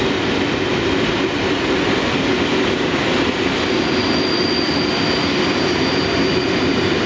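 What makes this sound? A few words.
freight train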